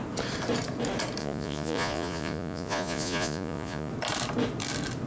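Small clicks and handling noise of an action figure's armor pieces being worked loose and popped off, with a few scattered sharp clicks, the clearest about four seconds in.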